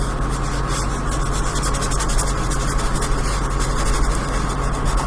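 Paintbrush bristles scratching and dabbing acrylic paint onto a black card sketchbook page: a dense, irregular run of short scratchy strokes, with a low steady hum beneath.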